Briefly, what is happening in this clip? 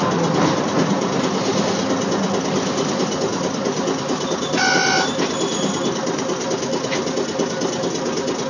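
Interior running sound of an old Tosaden streetcar with nose-suspended (tsurikake) traction motors: a steady motor drone and wheel noise from the rails, with a churning mechanical texture.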